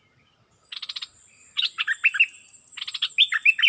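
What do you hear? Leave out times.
Caged decoy bulbul (merbah lekir) singing to lure wild birds: phrase after phrase of quick, chattering notes with short pauses between them. A thin, high, steady note comes and goes in the background.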